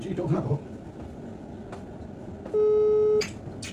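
A phone's call tone: one steady beep of a bit under a second, about three seconds in, the ringing signal of an outgoing call waiting to be answered.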